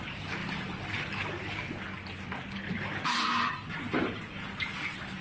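Water lapping and small splashes as fish feed at the surface on floating feed, with one loud splash about three seconds in and a smaller one about a second later.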